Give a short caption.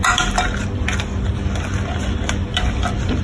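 Metal spoon clinking against a glass dish while stirring cookie pieces into ice cream base.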